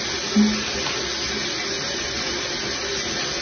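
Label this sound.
faucet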